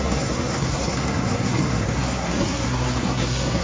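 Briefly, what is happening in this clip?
Steady engine and road noise heard from inside a car travelling at speed, with a constant slightly wavering engine drone held at one pitch.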